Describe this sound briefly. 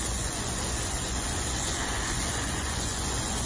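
Water from a garden hose spraying onto a pair of boots and wet pavement, a steady hiss.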